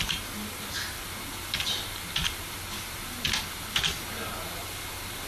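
Computer keyboard typing: a handful of faint, separate keystrokes spaced out, as numbers are entered one cell at a time.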